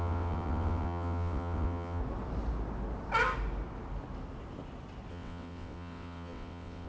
Berlin: Vermessungspunkt Friedelstraße / Maybachufer - Klangvermessung Kreuzkölln ::: 08.09.2010 ::: 02:08
8 September 2010, 02:08